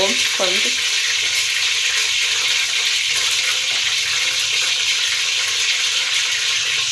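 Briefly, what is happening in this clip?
Hot cooking oil sizzling steadily in a saucepan, a constant hiss.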